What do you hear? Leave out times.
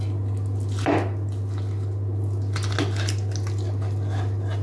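Carving knife and carving fork working through a roast chicken on a wooden board: faint cutting and scraping with two sharp knocks.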